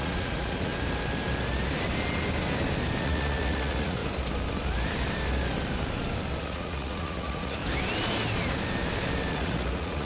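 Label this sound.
toy tractor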